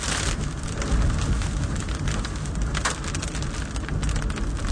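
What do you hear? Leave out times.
Hail and heavy rain pelting the car's roof and windshield, heard from inside the car over a low rumble.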